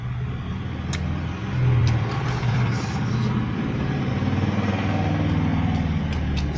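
A motor vehicle passing: its engine hum swells from about one and a half seconds in and fades near the end. A few sharp clicks of eating by hand and chewing sound over it.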